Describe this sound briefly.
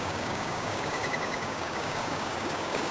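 Steady rushing of a fast-flowing river in flood, a continuous even wash of water noise, with a few faint high chirps.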